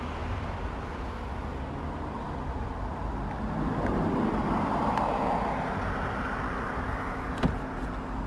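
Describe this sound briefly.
Steady rumble of road traffic.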